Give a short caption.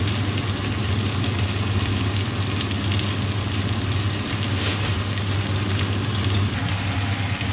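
Potatoes and mushrooms sizzling steadily in hot oil in a frying pan. The sizzle flares up louder a couple of times as frozen chopped dill is sprinkled onto the hot food.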